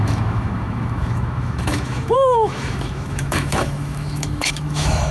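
BMX bike riding on a concrete skate-park bowl during a 540 attempt, its tyres rolling steadily, with sharp knocks about three and a half and four and a half seconds in as the bike comes down on the concrete. A short rising-then-falling call, the loudest sound, comes near the middle.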